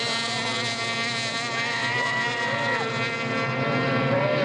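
Two-stroke racing outboard motors on race boats running at high revs, several engine notes at once; one note drops in pitch about two and a half seconds in.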